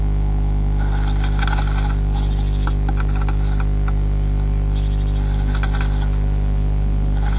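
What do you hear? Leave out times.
A tit moving about inside a wooden nest box during nest building: four short spells of scratching and rustling clicks. A steady electrical hum runs underneath.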